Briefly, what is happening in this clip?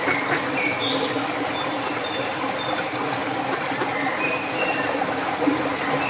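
Steady rush of running water, with short, high bird chirps scattered over it.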